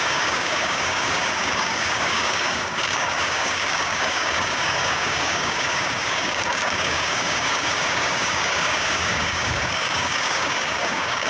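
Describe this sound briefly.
Heavy rain falling on a moving car, heard from inside the cabin, mixed with the engine and the tyres running on the wet road.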